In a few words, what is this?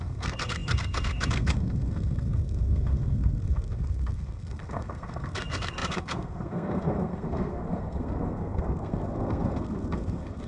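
thunderstorm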